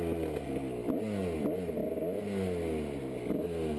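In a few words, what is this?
dirt bike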